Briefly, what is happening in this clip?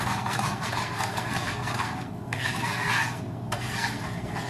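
Wire whisk beating a runny yogurt mixture in a plastic bowl: a steady scraping swish of the wires against the bowl and through the liquid.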